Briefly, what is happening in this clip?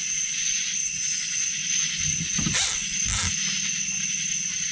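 Steady chorus of night insects, a constant high-pitched trill.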